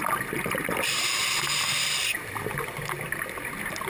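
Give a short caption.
Scuba diver's exhaled regulator bubbles heard through an underwater camera housing.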